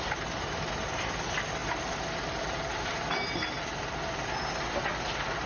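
Radio-controlled model crane truck running: steady mechanical rumble with scattered clicks and knocks.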